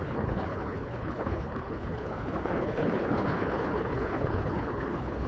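Small sea waves washing onto the shore in a steady wash, with wind on the microphone; the wash grows a little louder about two and a half seconds in.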